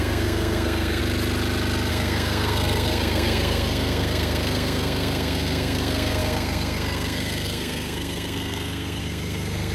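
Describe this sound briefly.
Stephill SSD6000 6 kVA generator's single-cylinder Yanmar diesel engine running steadily at constant speed, with a low, even drone.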